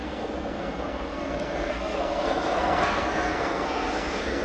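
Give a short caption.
Airplane taking off.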